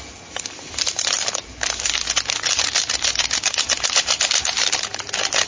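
Plastic packet of seasoning powder being shaken and tapped, the granules rattling in rapid ticks, with a short pause about one and a half seconds in.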